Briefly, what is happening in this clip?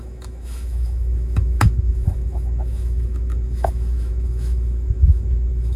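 Lego bricks being handled and pressed together: scattered small plastic clicks and rustling.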